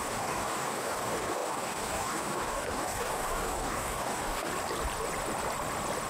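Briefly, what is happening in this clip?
Lake water lapping gently, a faint steady wash with small irregular splashes.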